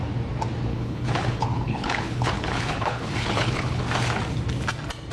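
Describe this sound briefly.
Toddler eating a Frosty with a plastic spoon.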